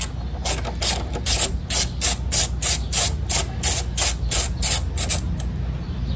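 A ratchet driver with a hex bit clicks rapidly, about four to five clicks a second, as a 5 mm Allen caliper mounting bolt is spun out. The clicking stops about five and a half seconds in, with a few faint clicks after.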